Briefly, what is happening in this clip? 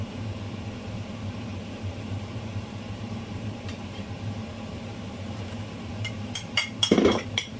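A metal spoon clinking and scraping against a plate while spooning teriyaki sauce over chicken, in a few short clusters of clinks.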